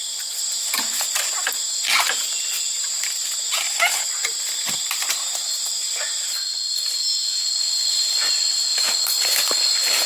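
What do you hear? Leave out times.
A steady chorus of shrilling insects.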